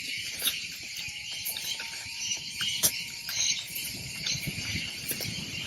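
Steady high-pitched chorus of insects, with a few faint clicks.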